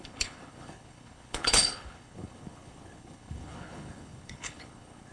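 Scattered light metallic clinks and clicks from hand tools and hardware being handled while a dirt bike's upper shock mount is refitted. The loudest is a short ringing clink about one and a half seconds in, with fainter ticks before and after.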